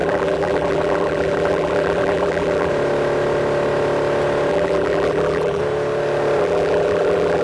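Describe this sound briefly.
A large shredding machine running steadily.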